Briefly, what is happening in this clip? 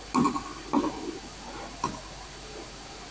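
A stylus tapping against an interactive smart-board screen while writing and pressing on-screen buttons: about seven short, sharp taps at irregular intervals.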